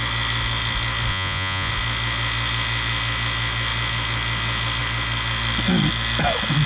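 CPS VPC2SU single-stage 115-volt HVAC vacuum pump running steadily, pulling a system down to around 400 microns. A few short knocks come about six to six and a half seconds in.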